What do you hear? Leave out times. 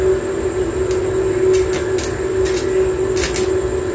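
A steady droning hum with a high, steady whine above it, broken by scattered sharp clicks now and then.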